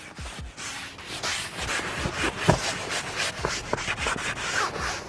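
Vinyl boat seat being scrubbed by hand with a microfiber towel: repeated rubbing strokes that agitate and lift grime off the surface.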